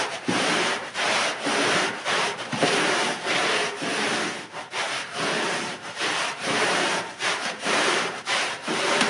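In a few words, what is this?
scrub brush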